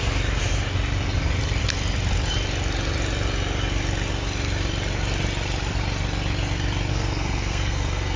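Steady low hum of an engine running, with a single sharp click about one and a half seconds in.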